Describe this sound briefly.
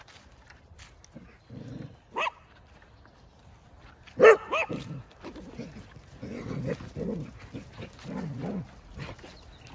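Dogs barking in short, sharp barks.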